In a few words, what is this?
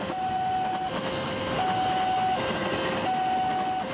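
crossing alarm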